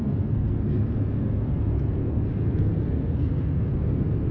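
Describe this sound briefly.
Loud, steady drone of a jet airliner cabin in flight: a deep engine hum under a constant rush of air noise.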